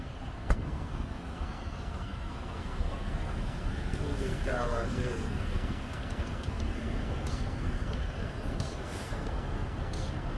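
Steady low rumble of idling diesel semi trucks across a truck stop lot. A single sharp knock about half a second in is the loudest moment.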